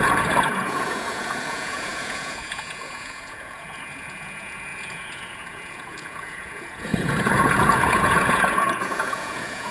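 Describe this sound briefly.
Scuba diver's regulator exhaust bubbles gurgling underwater, heard from close by through the camera housing.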